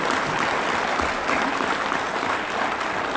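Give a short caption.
Applause from many people clapping together, a dense, even patter of claps.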